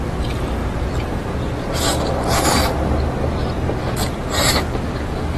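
A person eating noodles close to the microphone: chewing, with a few short hissing mouth sounds, the loudest about two and a half and four and a half seconds in.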